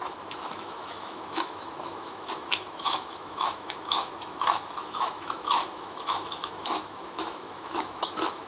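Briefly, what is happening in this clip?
A person chewing and smacking close to the microphone while eating by hand: many short mouth clicks in irregular runs.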